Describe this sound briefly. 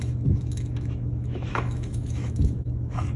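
A Goldendoodle gnawing a rawhide-free chicken chew stick: irregular crunches and clicks of teeth on the stick.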